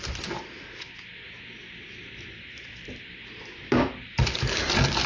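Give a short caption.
Metal soup cans being handled.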